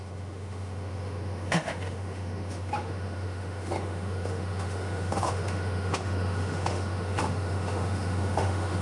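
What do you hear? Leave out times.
Scrap metal pieces clanking and knocking as they are dropped into a steel hopper, over the steady hum of running machinery.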